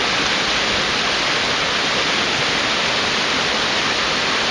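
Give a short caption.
Small mountain waterfall cascading down rock ledges.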